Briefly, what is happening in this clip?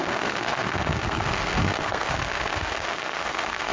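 Daytime fireworks: a steady crackling din with loud bangs going off at irregular intervals.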